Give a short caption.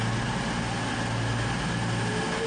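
CrossCountry diesel multiple unit standing at the platform with its underfloor diesel engines idling in a steady low hum.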